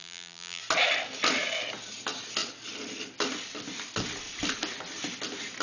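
Roboreptile robot toy moving on a wooden floor: irregular plastic clicks and knocks, a clattery rattle from its legs and gears.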